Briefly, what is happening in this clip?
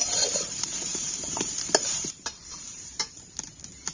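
Cut brinjal (eggplant) pieces hitting hot oil in a kadai and sizzling loudly at once.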